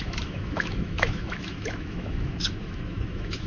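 Water lapping and plinking against a drifting boat's hull, with short irregular splashes over a steady low rumble.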